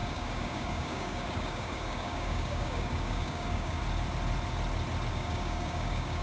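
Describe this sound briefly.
Trenitalia ATR 365 tilting diesel multiple unit idling steadily while standing at a station platform: a low engine rumble under a constant whine.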